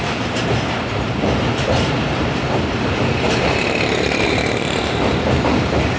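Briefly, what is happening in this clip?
Passenger train coaches running across a steel truss bridge: a steady loud rumble of wheels on rails with a continual clickety-clack over the rail joints.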